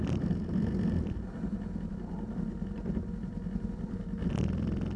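ATV engine running at steady low revs, with two brief sharp clicks, one about a third of a second in and one near the end.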